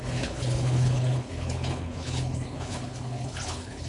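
Gloved hands squishing and rubbing a wet spice marinade over a raw whole chicken, making faint scattered squelches and clicks. A steady low hum runs underneath and is the loudest sound.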